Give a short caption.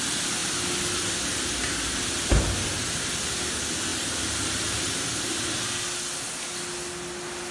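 D&S Super 5000 car wash spraying a car with high-pressure water jets: a steady hiss of spray over a constant pump hum.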